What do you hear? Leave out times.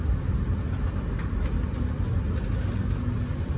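Strong wind buffeting a phone's microphone on a ship's open bow deck in heavy seas: a steady low rumble with sea spray hissing over it.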